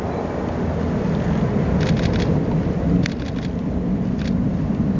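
Low, steady rumble of a Boeing 737-800's CFM56-7B jet engines on final approach, heard from afar and growing slightly louder. A few short high-pitched ticks cut through it about two, three and four and a half seconds in.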